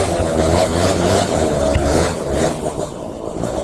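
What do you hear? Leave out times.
An engine running throughout.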